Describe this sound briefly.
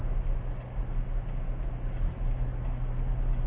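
Steady engine and road noise inside a moving car's cabin: a low, even hum with rumble beneath it.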